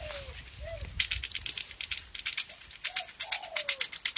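A dove cooing: short low notes, two of them gliding downward. Over it, a spoon clinks rapidly and unevenly against a glass as coffee is stirred.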